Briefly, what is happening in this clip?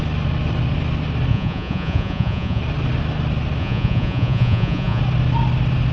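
Boom lift's engine running steadily, a low even hum that swells slightly now and then.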